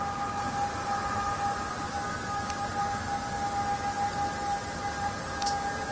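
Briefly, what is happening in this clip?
A steady, horn-like drone of several held pitches that do not rise or fall: one of the unexplained 'strange sounds in the sky' hums.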